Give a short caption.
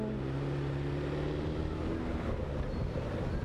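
Suzuki Hayabusa inline-four engine running under the rider at town speed, its pitch rising and falling with the throttle, mixed with wind and road noise.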